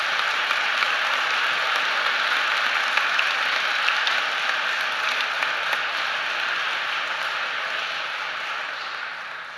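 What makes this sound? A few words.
applause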